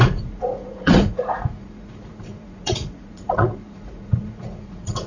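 Small clicks and handling noises as cable connectors and wiring are pressed into an oscilloscope's circuit board: two sharper clicks, one at the start and one about a second in, then a few faint ticks. A faint steady hum underneath.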